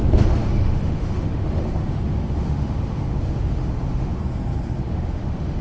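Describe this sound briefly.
Caterpillar C13 ACERT diesel engine of a 2009 NABI 40-SFW transit bus running, heard from the back seat inside the bus.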